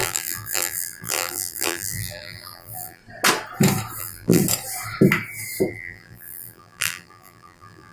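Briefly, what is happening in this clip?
Rolling pin knocking and clicking against the board as a ball of samosa dough is rolled out, in irregular clicks that come in quick runs.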